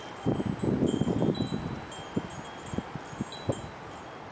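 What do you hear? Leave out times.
A rabbit chewing and crunching dandelion leaves and lettuce at close range, in irregular short spells of crackling and rustling. Wind chimes ring in the background, with short high tones at a few fixed pitches.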